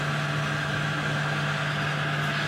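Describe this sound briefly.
Radio-controlled model construction machines running: a steady low hum throughout.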